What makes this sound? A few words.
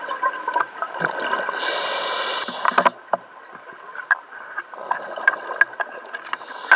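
scuba regulator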